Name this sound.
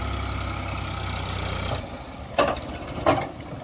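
tractor engine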